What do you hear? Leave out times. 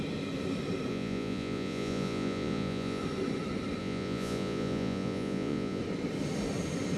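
ICE high-speed electric train pulling out along the platform, its carriages rolling past with a dense rumble and several steady high whining tones, some of them rising in pitch, getting slightly louder. A few sharp clacks come in the later part.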